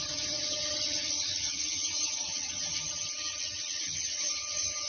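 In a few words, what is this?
CNC router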